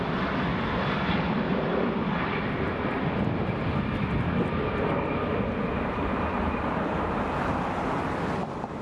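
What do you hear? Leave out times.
Twin turbofan jet engines of a WestJet Boeing 737 at takeoff power on the runway.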